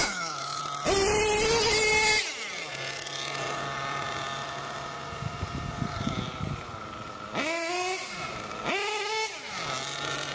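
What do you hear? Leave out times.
Nitro RC monster truck's Picco .28 two-stroke glow engine, run in repeated hard bursts of throttle that drop back to a steady idle. The pitch falls sharply several times as the truck speeds past.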